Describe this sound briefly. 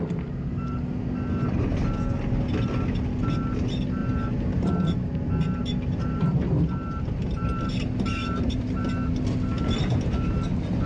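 Volvo EC300EL hybrid excavator's diesel engine running steadily.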